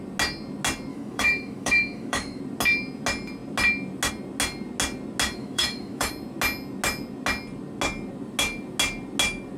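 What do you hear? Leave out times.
Hand hammer striking red-hot spring steel on an anvil while forging.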